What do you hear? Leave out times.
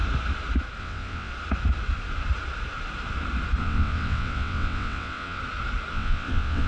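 Mountain stream cascading down a rocky canyon gully with a steady rushing sound, under irregular deep thuds.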